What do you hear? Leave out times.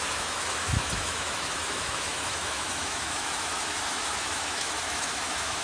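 Steady rain falling, an even hiss of drops hitting a surface.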